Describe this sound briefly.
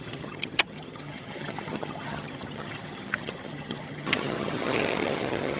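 Choppy lake water lapping against a small fishing boat, with wind on the microphone.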